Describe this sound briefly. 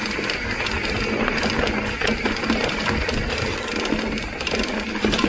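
Mountain bike rolling along a dirt trail: tyres on dirt and dry leaves with frequent small clicks and rattles from the bike, and the rapid ratcheting buzz of an Industry Nine rear hub freewheeling while coasting.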